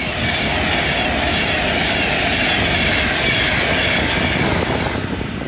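Passenger train passing close at speed on the main line: a loud rush of wheel and air noise with some clickety-clack. It starts suddenly and eases off near the end.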